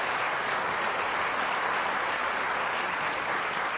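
Studio audience applauding, a steady dense clapping throughout.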